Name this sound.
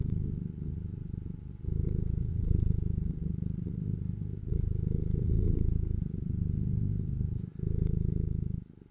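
cat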